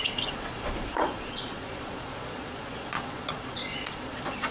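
Metal rod with small parts on wire hooks being lifted from a zinc electroplating bath and laid across a plastic tub of rinse water: a sharp click about a second in, then a few lighter clicks and clinks of metal on the tub rims.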